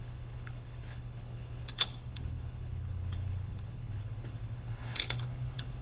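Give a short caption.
Sharp metallic clicks of hand-handled lathe parts as the compound slide is locked down.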